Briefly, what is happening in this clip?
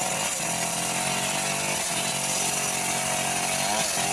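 Homemade engine-driven bandsaw sawmill running while its blade cuts through a teak log. The engine's pitch dips and recovers again and again as the cut loads it.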